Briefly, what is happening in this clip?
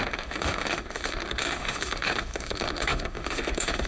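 Anchor being hauled up by hand over the bow of a small boat.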